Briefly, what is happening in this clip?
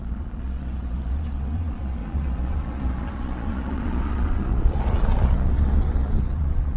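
Street traffic noise with wind rumbling on the microphone.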